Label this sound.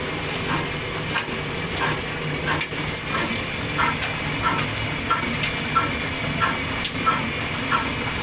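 diesel engine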